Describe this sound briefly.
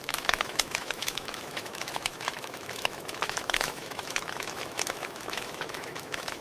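Wood fire burning in a fireplace.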